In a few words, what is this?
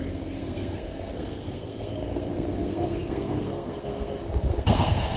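wind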